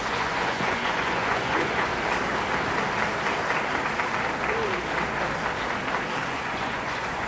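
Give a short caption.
Audience applauding after a band's final chord.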